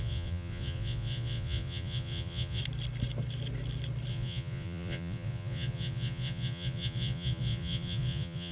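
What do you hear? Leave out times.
Monarch caterpillar chewing a milkweed leaf: a rapid run of faint crunching clicks.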